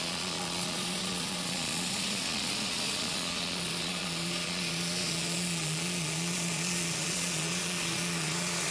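John Deere Pro Stock pulling tractor's turbocharged diesel engine running wide open under load as it pulls the sled, with a steady high turbocharger whine over it. The engine note sags a little about three and a half seconds in and wavers as the load builds.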